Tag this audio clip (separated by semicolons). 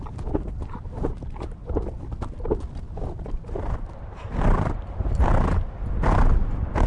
gallop; horse